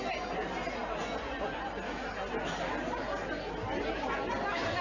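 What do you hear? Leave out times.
Crowd chatter: many voices talking over one another at a steady level, with no single speaker standing out.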